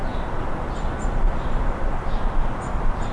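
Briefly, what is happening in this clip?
Outdoor ambience: small birds chirping again and again in short high notes over a steady, uneven low rumble.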